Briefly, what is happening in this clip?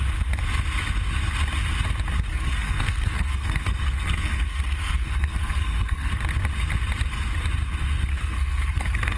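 Ford Explorer prerunner at speed over a desert dirt road, heard from inside the cab: steady engine drone over a deep, unbroken rumble and a dense hiss of tyre and road noise.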